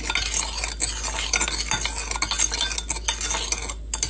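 A spoon stirring a liquid dressing in a small glass measuring cup, clicking and tapping irregularly against the glass, the sharpest tap about two seconds in. The stirring mixes in and dissolves the sugar.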